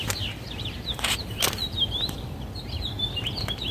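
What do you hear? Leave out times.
Small birds chirping and twittering in quick, high, sliding notes over a faint low background rumble, with a few sharp clicks.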